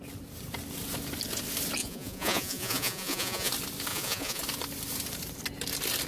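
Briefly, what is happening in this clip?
Paper takeout bag rustling and crinkling in irregular crackles as a hand digs around inside it.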